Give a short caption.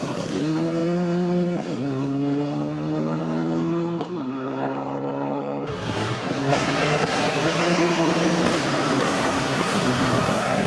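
Mitsubishi Lancer Evo IX rally car's turbocharged four-cylinder engine accelerating hard, its revs climbing and dropping back again and again as it shifts up through the gears. Several passes follow one another with sudden cuts between them.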